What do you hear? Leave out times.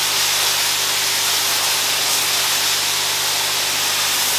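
Pressure washer running steadily: a constant motor hum under the hiss of its water jet spraying onto a shampooed rug.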